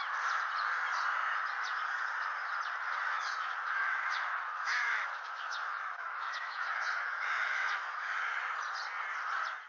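A flock of rooks cawing together, many harsh calls overlapping in an unbroken chorus, with short higher calls scattered above it.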